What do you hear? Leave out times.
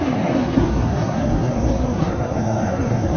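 Outdoor ambience.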